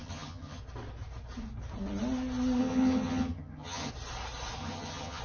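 Paintbrush scrubbing and dragging across a canvas in quick, rough strokes, with a short hummed note about one and a half seconds in.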